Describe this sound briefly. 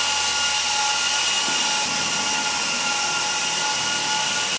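ESky Honey Bee V2 fixed-pitch electric RC helicopter in flight: a steady high whine from its motors and rotors, holding an even pitch.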